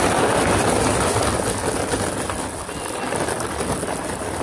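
Whiskas dry cat food kibble pouring from its bag into a smaller plastic bag, making a dense stream of small rattling clicks that eases off partway through.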